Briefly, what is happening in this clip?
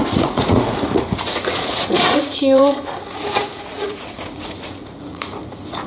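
Plastic wrapping crinkling and rustling as a plastic-wrapped vacuum cleaner tube is lifted from its cardboard box and handled.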